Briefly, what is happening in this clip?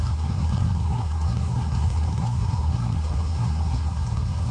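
Single-engine light airplane's piston engine and propeller running at low taxi power.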